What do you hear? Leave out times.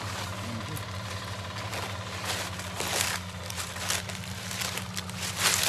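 Leaves and undergrowth rustling and crackling in irregular swells as someone pushes through forest brush on foot.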